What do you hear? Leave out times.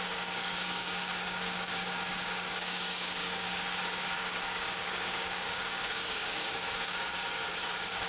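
Super 8 film projector running: a steady motor hum and whir with several fixed tones, unchanged through the cuts between shots.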